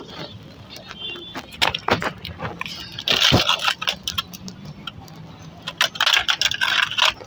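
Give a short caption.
Flattened aluminium drink cans crinkling and clinking as they are handled, in about six short bursts with scattered clicks between.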